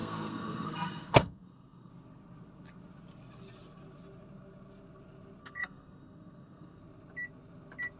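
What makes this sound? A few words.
car engine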